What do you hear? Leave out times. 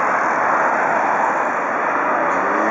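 Boeing 777-300ER's GE90 jet engines on landing approach: a steady rushing jet noise, growing a little louder.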